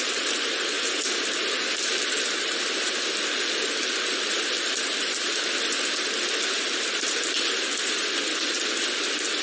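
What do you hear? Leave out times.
Recorded rain ambience: a steady, even patter of rain with nothing below a low cutoff, and a few faint ticks of single drops.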